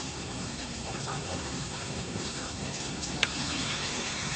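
Tap water running steadily from a bathroom faucet into the sink basin, with one sharp click about three and a half seconds in.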